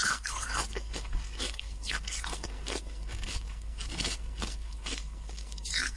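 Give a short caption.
Ice cubes dusted with matcha powder being bitten and chewed close to a lavalier microphone: a steady run of irregular sharp cracks and crunches.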